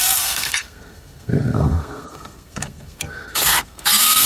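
Cordless drill/driver spinning out small screws. Its motor whines and winds down in the first second, a few knocks and clicks of handling follow, and the motor starts again steadily about four seconds in.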